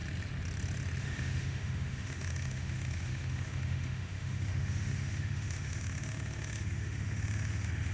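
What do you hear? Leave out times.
Engines of a column of military trucks and armoured vehicles running as they drive along dirt roads, a steady low rumble.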